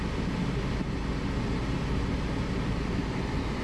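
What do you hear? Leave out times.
Chevrolet Prisma's dashboard air conditioning blowing steadily inside the cabin over the low rumble of the idling engine.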